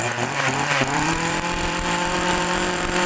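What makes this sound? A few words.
brush cutter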